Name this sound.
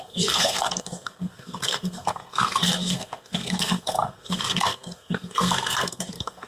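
water sloshing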